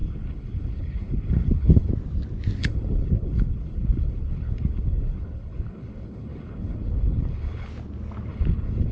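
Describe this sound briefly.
Wind buffeting the microphone, a low rumble that rises and falls in gusts, with a few brief faint clicks.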